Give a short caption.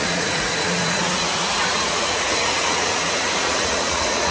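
Vacuum cleaner running steadily: a constant rush of air with a low hum and a faint high whine.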